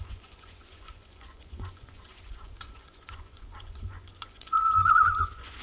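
A dog whistle blown once near the end, a held high note that breaks into a rapid warble like a pea whistle's trill. Under it, footsteps crunch through dry leaves and twigs, with wind rumbling on the microphone.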